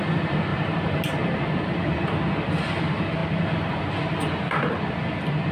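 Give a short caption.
Light clicks and knocks from handling a sheet-metal push-button plate and its buttons and wires, about five of them spread over the stretch, over a steady low hum.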